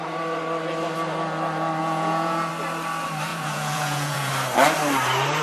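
Renault Clio Cup's four-cylinder engine running hard through the slalom, holding steady revs and then dropping in pitch about three seconds in. A sharp crack just before the end, after which the revs climb again.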